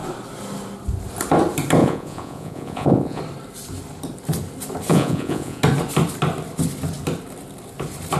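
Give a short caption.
Long metal tweezers clicking and scraping against a bathtub drain's metal strainer as a hair clog is pulled out.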